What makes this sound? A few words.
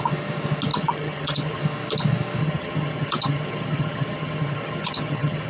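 computer mouse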